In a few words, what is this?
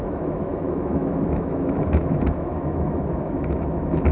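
car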